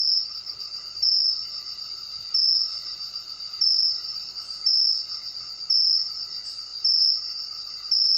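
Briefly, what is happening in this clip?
Crickets chirping.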